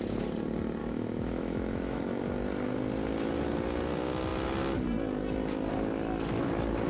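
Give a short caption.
Bajaj Pulsar RS200's single-cylinder engine accelerating on the road.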